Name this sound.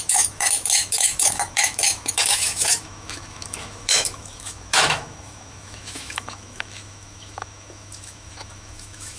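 fork and plate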